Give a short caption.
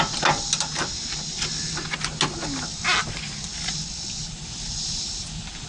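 Hand ratchet wrench clicking as a bolt is worked loose on a car's underside.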